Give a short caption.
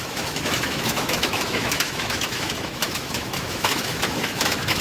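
Rain mixed with small hail pattering densely on an outdoor tiled floor, a steady hiss of countless fine impacts.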